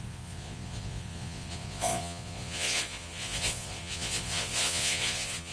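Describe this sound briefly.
Dry twigs rustling and cracking as they are fed by hand into a small wood fire burning in a folding metal box stove.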